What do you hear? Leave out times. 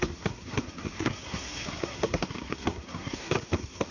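Black Betties firework fountain from Lesli's Silvesterzauber range spraying sparks from the ground, with dense, continuous crackling and popping over a steady hiss.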